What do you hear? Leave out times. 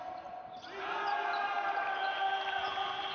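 Live basketball game sound in a large, echoing indoor hall.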